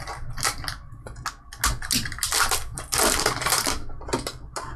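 Foil wrapper of a 2020-21 Upper Deck Extended Series hockey card pack crinkling and tearing as it is opened by hand, in a run of short crackles that is loudest a little past the middle.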